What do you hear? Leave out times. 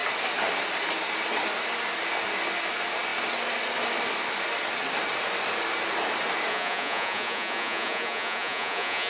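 Escalator running: a steady mechanical hum from the moving steps and drive, even in level throughout.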